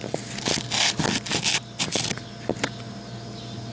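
Irregular rustling, scraping and clicking from a handheld phone being moved and handled, over a faint steady low hum.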